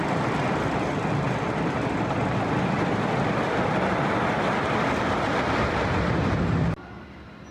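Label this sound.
roller coaster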